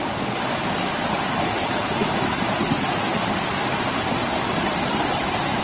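Steady rushing of a small waterfall pouring into a rocky stream pool.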